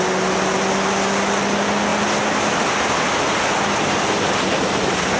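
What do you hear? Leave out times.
Motorcycle engine running under heavy wind rush on the microphone. Its pitch climbs as the bike accelerates and drops back a few times at gear changes.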